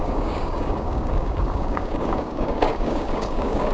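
Steady wind and road noise from a motorcycle rolling along a narrow country road, with no clear engine note.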